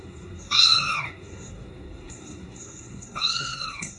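A small kitten mewing twice: high-pitched calls that rise and then fall. The first comes about a second in and is the louder; the second comes near the end.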